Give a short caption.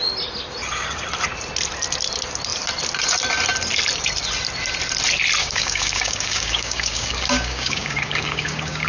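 Water from an outdoor brass tap pouring into a clay jug as it fills, a steady splashing stream. A hollow tone from the jug comes in after a sharp click and jumps higher in pitch as the jug nears full.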